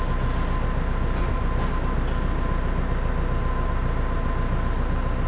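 Tractor engine running steadily, with a steady high whine over it.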